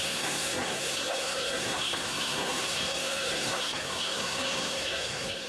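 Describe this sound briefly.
Durango & Silverton K-36 2-8-2 narrow-gauge steam locomotive No. 480 hissing steam.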